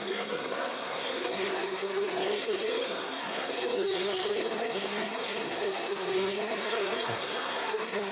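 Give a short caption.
Hoover bagless cyclonic upright vacuum cleaner running on carpet: a steady motor whine with a high thin tone, its level rising and falling slightly as it is pushed back and forth. A freshly repaired machine working normally.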